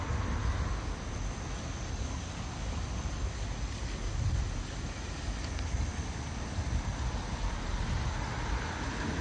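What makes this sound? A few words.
wind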